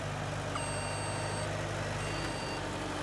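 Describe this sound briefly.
Bobcat A300 skid steer loader's diesel engine running as the machine drives and manoeuvres, its engine note rising and falling with throttle.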